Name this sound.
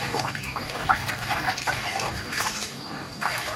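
water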